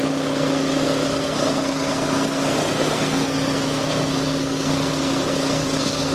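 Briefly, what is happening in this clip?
Old tractor engines running steadily at low speed as a line of vintage tractors drives slowly past, with one engine close by holding an even, unchanging pitch.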